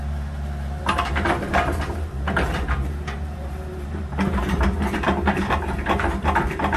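Small agricultural excavator's diesel engine running steadily, with a rapid series of clanks and knocks from the working machine starting about a second in.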